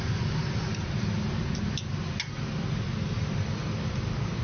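Steady low rumble of motor vehicles running. A few sharp metallic clicks come about two seconds in, from a wrench working a rocker-arm tappet adjuster on the exposed valve gear of the stopped engine.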